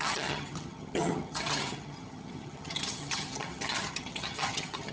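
Handling sounds of plastic toy parts and packaging: a few light, separate knocks and clicks, the loudest about a second in.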